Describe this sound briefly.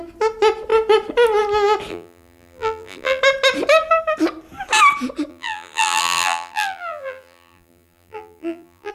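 Chimpanzee calling in a pant-hoot sequence.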